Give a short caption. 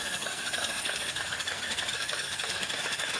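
Homemade single-cylinder steam engine (3-inch bore, 3-inch stroke, cast-iron) running on steam from a boiler.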